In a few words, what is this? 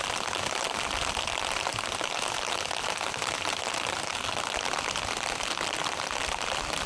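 rain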